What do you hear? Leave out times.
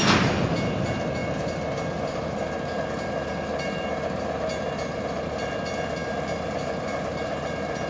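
Baldwin S12 diesel switcher working past slowly with a string of covered hopper cars, its six-cylinder diesel engine running with a steady low drone.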